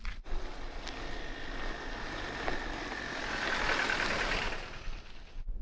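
A motor vehicle passing by, its engine and tyre noise swelling to a peak about four seconds in and then fading.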